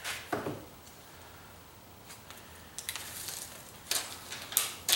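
Aluminium foil tape being pulled off its roll in several short peeling bursts, mostly in the second half, with quiet pauses between.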